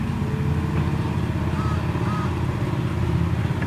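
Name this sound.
vehicle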